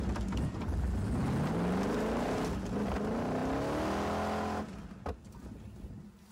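Four-wheel-drive's engine revving hard as its tyres spin on loose sandy gravel, throwing up dirt and stones; the engine note climbs for a few seconds, then cuts off abruptly about four and a half seconds in as the throttle is lifted, followed by a single sharp knock.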